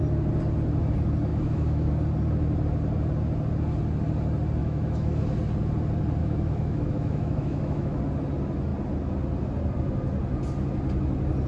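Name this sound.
bus engine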